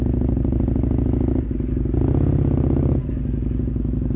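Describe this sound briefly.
Husqvarna Nuda 900R parallel-twin motorcycle engine running at low speed in traffic.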